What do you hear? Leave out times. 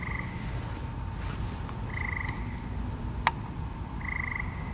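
A frog calling.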